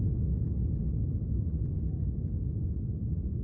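Airbus A330 cabin noise as the airliner rolls along the ground: a loud, steady low rumble of the jet engines and the landing gear on the pavement, heard from inside the cabin.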